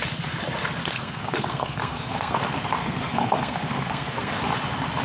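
Water splashing and sloshing as elephants are bathed in a pond, with sharp irregular slaps and knocks. A steady high-pitched insect drone runs underneath.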